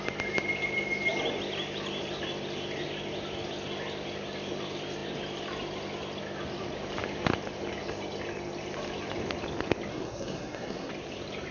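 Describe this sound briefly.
Aquarium filter running with a steady hum and faint trickling water.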